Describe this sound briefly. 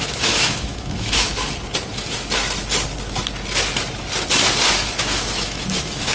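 Plastic bag crinkling and rustling in irregular bursts as kittens scramble and play on it.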